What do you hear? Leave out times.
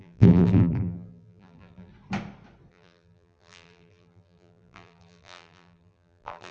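Wooden kitchen cabinet doors of HDF board being swung open and shut, giving a string of knocks and bangs.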